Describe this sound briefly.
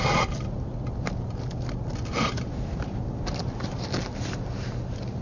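Outdoor background noise.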